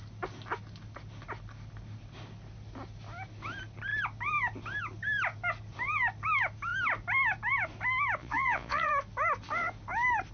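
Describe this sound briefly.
Newborn Labrador Retriever puppy crying while nursing.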